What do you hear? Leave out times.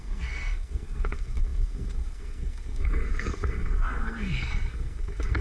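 A climber's breathing and short wordless vocal sounds while climbing a granite crack, with scattered clicks and clinks of climbing gear (nuts on a carabiner) being handled, over a steady low rumble on the microphone.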